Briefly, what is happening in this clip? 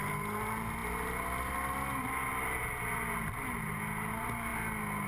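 MV Agusta F4 sport bike's inline-four engine heard onboard. Its note rises and falls slowly through the bends, with a few short, sharp rev blips, over steady wind rush.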